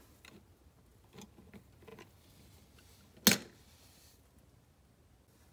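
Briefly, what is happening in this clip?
Plastic Lego pieces being handled on a baseplate.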